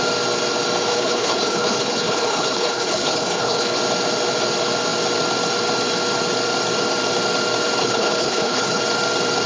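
Electric stand mixer running at a steady speed, its beater creaming butter and sugar in a steel bowl, with a steady motor whine. Near the end it is switched off and the whine falls in pitch as the motor winds down.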